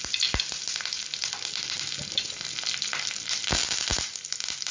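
Fresh curry leaves sizzling in hot refined oil in a nonstick frying pan, with frequent sharp crackles. The crackles are loudest about four seconds in.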